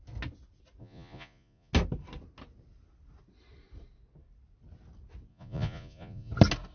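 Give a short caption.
Wooden caravan cupboard doors and catches being opened and shut by hand: a few sharp knocks.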